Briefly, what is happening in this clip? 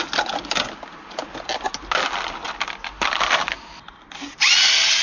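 Repeated irregular knocks, clanks and scrapes of scrap metal being worked by hand.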